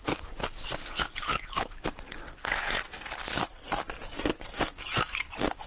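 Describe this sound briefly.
Close-miked crunching and chewing of frozen foam ice: a steady run of crisp crackles and clicks as the icy block is bitten and ground between the teeth.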